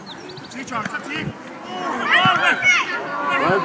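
Several voices shouting at once on a football pitch, getting louder and more crowded from about two seconds in.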